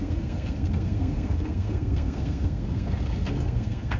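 Ruta 25 minibus under way, heard from inside the passenger cabin: a steady low engine and road rumble with some wind noise, and a few short rattles near the end.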